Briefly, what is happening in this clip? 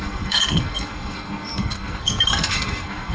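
Metal spoon clinking and scraping against a ceramic bowl during a meal: a dozen or so light, irregular clinks with a brief ring.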